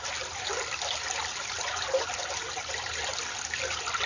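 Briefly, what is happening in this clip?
Shallow stream trickling over stones and gravel, faint and steady.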